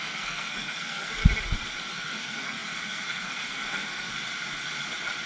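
Steady hiss of a pond's spray fountain splashing, with two short low thumps about a second in.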